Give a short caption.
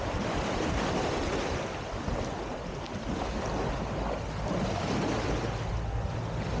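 Small waves washing onto a sandy beach.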